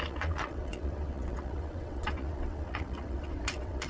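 Scattered light clicks of an HO-scale model diesel locomotive's plastic trucks and metal wheels being set onto the rails and pushed along sectional track by hand. There are a few in the first second, then single clicks and a quick pair near the end.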